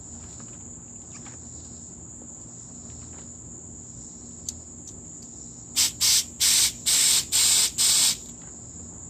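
Bicycle pump inflating a punctured inner tube: six quick hissing strokes of air a little past halfway through. A steady high insect trill runs underneath.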